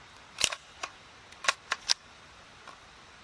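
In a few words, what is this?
rifle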